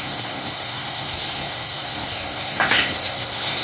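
Onion, tomato and garlic masala frying in oil in a nonstick kadai: a steady sizzle. About three seconds in, a short knock of the steel spoon against the pan as stirring starts.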